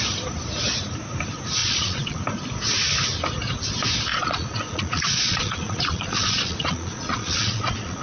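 A person eating rice with a metal spoon: faint chewing and mouth sounds, with small clicks and scrapes of the spoon against a plastic bowl.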